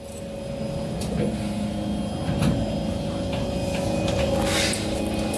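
Cabin sound of a standing SMRT C151 train car, fading in: a steady hum from the car's onboard equipment over a low rumble. A few clicks come early, and a short hiss about four and a half seconds in as the doors close.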